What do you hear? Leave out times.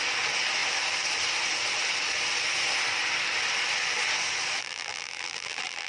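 Macaroni, shredded chicken and vegetables sizzling steadily in a non-stick frying pan while a slotted spatula stirs and scrapes through them.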